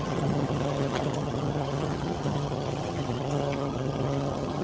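Sailboat's Yanmar 4JHE four-cylinder diesel inboard running steadily at low speed while manoeuvring, with wind on the microphone.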